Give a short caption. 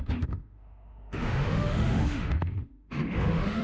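FPV racing quadcopter's electric motors and propellers whining.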